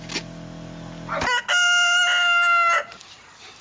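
A steady low hum cuts off abruptly about one and a half seconds in, then a rooster crows loudly once, a long held call of a little over a second that falls slightly at the end.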